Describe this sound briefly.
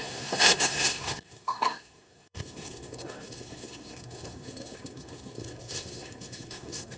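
Tea simmering in a steel saucepan on a gas stove: a steady fine crackle and patter of small bubbles.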